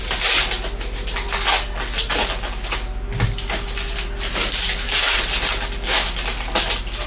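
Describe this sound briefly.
Trading-card pack wrappers being torn open and crinkled by hand, in a run of crackly rustles that come and go.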